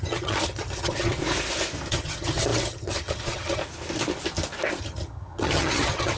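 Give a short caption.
Irregular rustling, rubbing and tapping of a plastic tarp door being handled and pressed down with tape, with a few sharper knocks.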